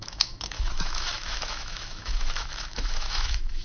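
Foil trading-card pack wrappers crinkling and crackling as they are handled and gathered up, with a few sharp clicks in the first second, lasting about three and a half seconds.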